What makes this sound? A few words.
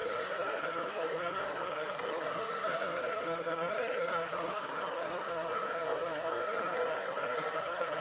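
drone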